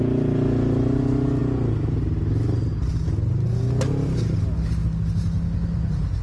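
Side-by-side UTV engine revving up and back down twice, then settling to a pulsing idle, with a single sharp click about three and a half seconds in.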